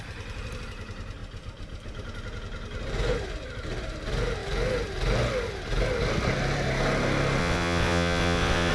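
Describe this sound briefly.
Honda Forza 250 (MF10) scooter's single-cylinder engine revved hard with the rear wheel spinning free on the centre stand. The throttle is blipped a few times.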